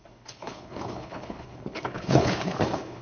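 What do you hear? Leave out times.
Wire rabbit cage rattling and clanking as its top is closed, with irregular knocks and rustling of paper bedding.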